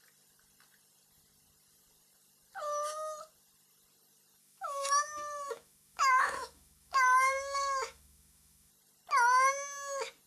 Sound effects > Animals
Cat meow early evening.
A young female cat meowing to be let out early evening.
female, meowing, cat, meow, feline, purr, purring